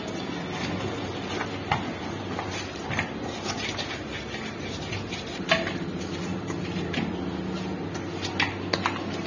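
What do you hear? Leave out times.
Hand kneading a stiff, oiled wheat-flour dough in a stainless steel bowl: soft squishing with scattered light clicks and taps against the metal bowl, over a faint steady hum.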